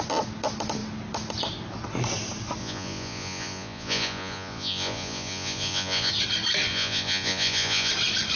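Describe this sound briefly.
Flat hand file rasping in quick strokes over the edge of an aluminium motor adapter plate, deburring it, in several short spells.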